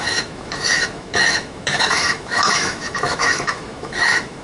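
A metal fork stirring and scraping fried rice around a frying pan: repeated short scrapes, a couple a second, with brief pauses between strokes.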